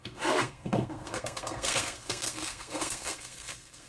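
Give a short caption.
A sealed cardboard trading-card box being handled and torn open: irregular rustling, rubbing and tearing of cardboard and its tape seals.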